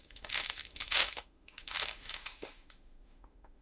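Clear plastic sleeve crinkling as it is worked off a metal fountain pen, in several short rustling bursts, then a few small clicks near the end.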